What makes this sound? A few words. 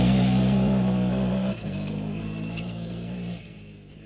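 ATV engine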